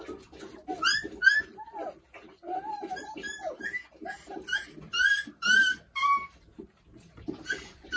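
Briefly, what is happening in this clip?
Month-old Doberman puppies squealing and whining in many short, high, rising-and-falling cries that overlap one another. Under the cries runs a quick patter of eating noises as the litter feeds at the dish.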